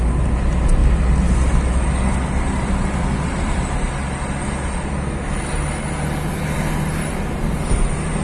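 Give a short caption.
A car engine running with low road rumble, heard from inside the cabin as the car moves off and drives along a road.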